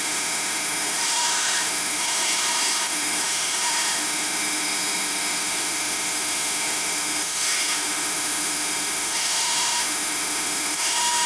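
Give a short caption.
Belt grinder running with a 40-grit belt, grinding the surface of a forged steel knife blank.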